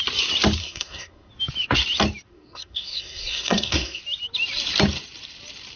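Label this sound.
strikes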